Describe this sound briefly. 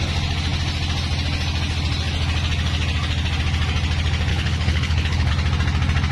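Band sawmill running with a steady low hum while its blade saws lengthwise through a dry, long-weathered log, a hiss of cutting over the machine.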